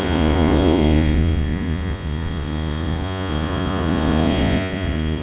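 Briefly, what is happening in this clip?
Large farm tractors' diesel engines passing close by one after another, each swelling as it comes past and fading away, with tyre noise on the tarmac.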